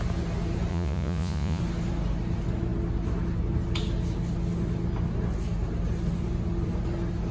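Scania K230UB single-deck bus's five-cylinder diesel engine running, heard from inside the passenger cabin: a steady low hum with a held drone, and a single sharp click about three and a half seconds in.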